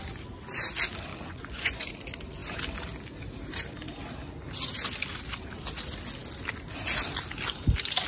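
Irregular crunching, squishing footsteps on wet concrete scattered with fallen leaves, roughly one step a second.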